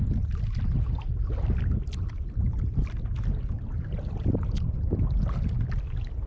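Wind rumbling on the microphone over the splash and drip of canoe paddle strokes and water lapping at the hull.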